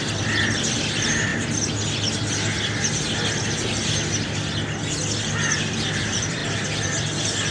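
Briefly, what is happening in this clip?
Many small birds chirping continuously, with a steady low hum underneath.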